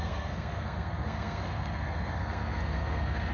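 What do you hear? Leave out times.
Diesel freight locomotive approaching: a steady low engine rumble that grows slowly louder.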